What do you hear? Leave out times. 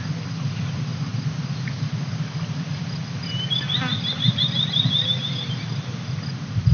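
A fly buzzing steadily.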